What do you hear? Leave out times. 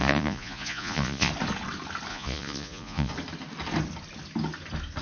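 Water splashing and dripping into a plastic bucket as a whole-house water filter housing is unscrewed and its clogged cartridge is lifted out. A few sharp knocks of plastic on plastic come in between.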